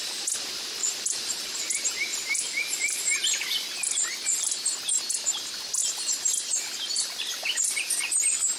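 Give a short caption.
Coppery-headed emerald hummingbird calling: a fast, continuous stream of thin, very high ticks and chips, mixed with short lower chirps.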